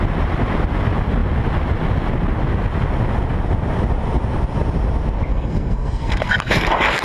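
Steady wind rush and riding noise of a motorcycle at road speed. About six and a half seconds in, the motorcycle crashes: several sharp knocks, then a harsh scraping as the bike and rider slide on the asphalt.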